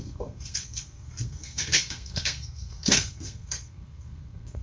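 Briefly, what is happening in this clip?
A Shiba Inu's claws tapping and scuffing irregularly on patio tiles as it walks about sniffing, with its rope leash dragging across the tiles; a few louder taps stand out.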